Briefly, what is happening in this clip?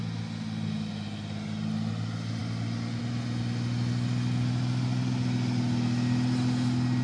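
Ashok Leyland 4x4 borewell drilling rig truck's diesel engine running under load as it drives off-road, growing steadily louder as it comes closer.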